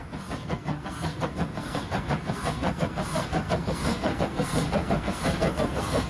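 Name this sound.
steam locomotive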